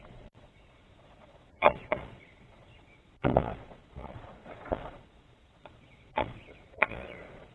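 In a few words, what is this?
bolt handling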